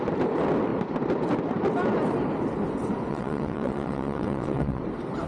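Heavy wind buffeting on the camera microphone, a loud, rough rumble broken by scattered clicks and knocks, with a sharper knock near the end.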